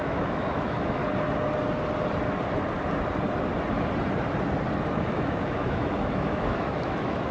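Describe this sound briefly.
Inland motor cargo ship's diesel engine running steadily as the vessel passes close by: a constant drone with a faint steady hum in it.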